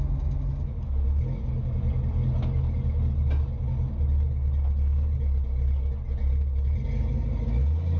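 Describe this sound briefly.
1956 Chevrolet pickup's engine droning steadily at cruise, heard from inside the cab.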